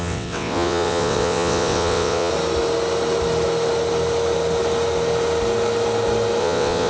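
Vacuum switched on about half a second in: its motor whine rises in pitch, then runs steadily as it sucks air out through a hose from the plastic preservation bag around a turbofan engine, pulling the bag snug against it.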